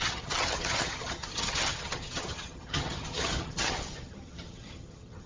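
Rustling of fabric being handled, a string of quick swishes for about four and a half seconds that then dies down, over a low steady hum.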